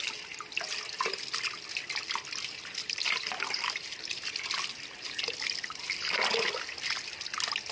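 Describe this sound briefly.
Leafy greens being washed by hand in a metal pot of water.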